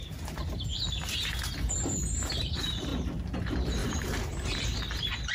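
Cockatiels chirping: a run of short high chirps and whistles that slide up and down, with one louder call near the end, over a faint low rumble.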